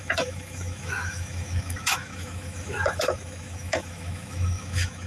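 Metal wrenches on a truck air-conditioning pipe fitting, giving a few scattered sharp metallic clicks and clinks as the fitting is worked loose, the strongest about two seconds in and again about a second later. The fitting is tight from dust.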